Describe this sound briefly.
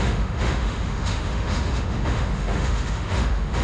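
Freight train wagons rolling past on a bridge: a steady heavy rumble with the clickety-clack of wheels over rail joints repeating throughout.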